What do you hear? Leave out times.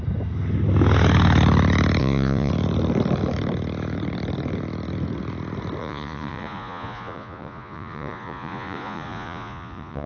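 Freight train of wheat hopper wagons rolling past with a steady rumble.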